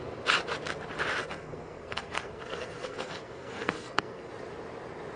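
Irregular metallic clicks and scrapes from a ratchet wrench and socket on the drive-belt tensioner pulley bolt, worked to release the tensioner and slacken the ribbed belt.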